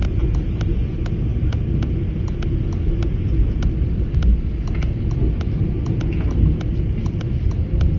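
Cabin noise of a Japan Airlines Boeing 777-300ER on final approach with flaps down: a steady, deep rumble of airflow and engines.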